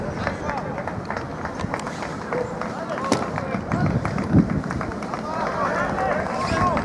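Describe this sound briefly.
Rugby players calling and shouting to each other across the pitch, heard from a distance.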